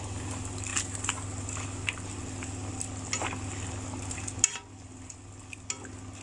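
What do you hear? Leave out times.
Flat noodles cooking in a pot of simmering broth, with scattered small pops and clicks over a steady low hum.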